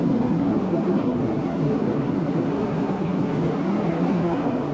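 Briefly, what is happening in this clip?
Busy city road traffic: a steady, dense mix of engine and tyre noise from passing cars and buses.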